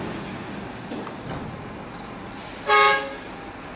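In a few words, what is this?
vehicle horn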